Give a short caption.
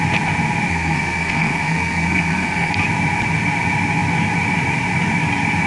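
Steady hum and hiss with two faint whining tones, broken by a few faint ticks.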